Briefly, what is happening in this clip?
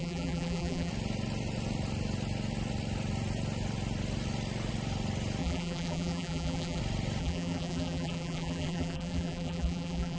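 Engine running steadily.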